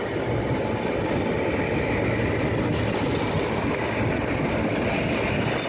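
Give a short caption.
An Indian Railways electric locomotive approaches and passes.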